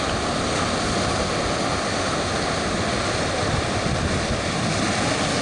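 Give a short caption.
Ocean surf breaking on a rocky shore and small beach.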